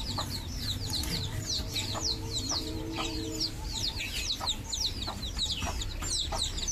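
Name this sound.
chicken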